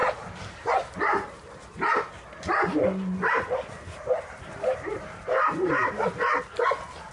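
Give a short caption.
Female Central Asian Shepherd Dog barking in repeated volleys, guard-barking at a stranger outside the fence.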